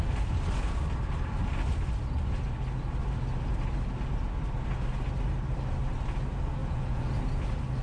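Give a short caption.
Short bus cruising at highway speed, heard from inside the cabin: a steady low drone of engine and road noise with a faint whine and a few light rattles.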